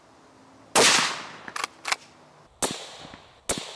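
A single shot from a suppressed Beretta BRX1 straight-pull rifle in 6.5 Creedmoor about a second in, loud and fading out slowly, followed by two quick sharp clicks of the straight-pull bolt being worked back and forward. From just under 3 seconds in, a run of shorter sharp cracks comes about once every 0.8 seconds.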